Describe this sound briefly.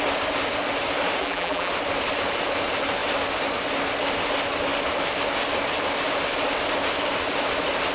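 Machinery running steadily, a constant mechanical hiss with a steady two-note hum.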